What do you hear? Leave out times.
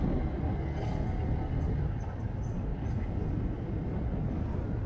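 Motorcycle running along a street: a steady low rumble of engine, road and wind noise buffeting the microphone.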